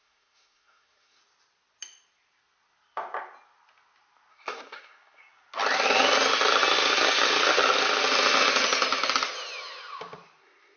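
Kenwood electric hand mixer beating egg-white meringue in a stainless steel bowl as the sugar goes in. It starts about five and a half seconds in after a few light knocks, runs steadily with a high whine for about four seconds, then winds down.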